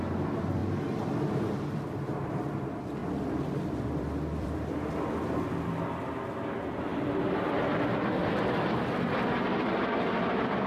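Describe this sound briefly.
Roar of the Patrouille de France's Alpha Jets passing in formation, a rushing rumble.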